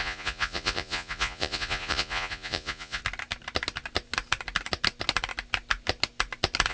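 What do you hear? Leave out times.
Modded Feker IK65 mechanical keyboard with Akko POM Brown tactile switches and GMYK SA-profile ABS keycaps being typed on, a fast run of keystrokes broken by a few short pauses.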